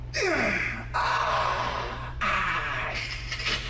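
A man's strained groan that falls in pitch, followed by two long, forceful breaths out, made while flexing hard through bodybuilding poses.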